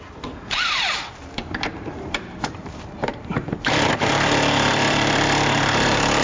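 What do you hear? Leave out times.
Small metallic clicks of a nut and tool being handled.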